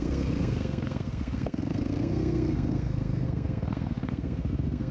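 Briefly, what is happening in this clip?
ATV engine running continuously while riding, its note rising and falling with the throttle, with rattles and knocks from the machine over rough ground.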